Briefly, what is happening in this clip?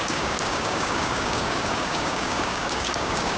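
Steady rain, an even hiss with scattered sharp ticks of single drops.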